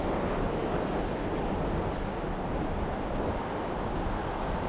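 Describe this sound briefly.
Atlantic surf breaking on a sandy beach.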